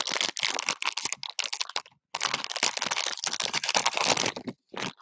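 Foil wrapper of a 2020 Panini Select trading-card pack crinkling and tearing as it is opened by hand and the cards are pulled out: two long stretches of dense crackling, then a short burst near the end.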